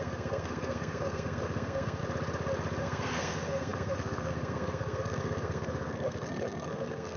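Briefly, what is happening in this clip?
Motorcycle engine running steadily while riding, picked up by a phone on a metal handlebar mount.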